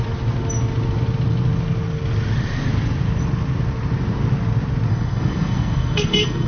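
Motorcycle engine idling with a steady low hum. Near the end, a vehicle horn gives two short beeps about half a second apart.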